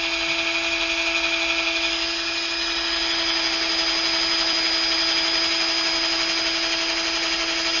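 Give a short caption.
20-volt cordless drill boring into a steel bed-frame rail.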